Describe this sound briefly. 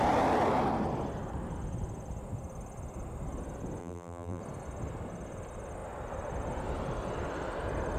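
DA-class diesel-electric locomotive hauling a train, its engine a steady low rumble, with louder rushing swells a few times.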